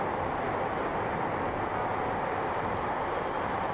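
Steady onboard running noise of a Nagoya subway N3000 series train (IGBT-VVVF) underway in the tunnel: a dense, even rumble of wheels on rail with a faint high steady whine above it.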